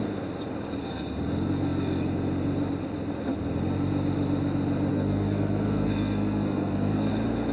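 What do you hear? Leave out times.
1997 Lexus LX450's 4.5-litre straight-six engine running at low revs as the truck crawls along at walking pace.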